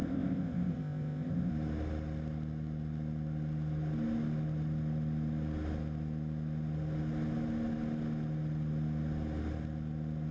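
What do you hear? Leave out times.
Propeller engines of a twin-engine Britten-Norman BN-2 Islander droning steadily in cruise, heard from inside the cabin. A slow, regular pulsing runs through the drone.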